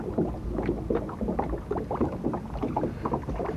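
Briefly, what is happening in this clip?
Water lapping and splashing against a small boat, with a dense run of short irregular knocks.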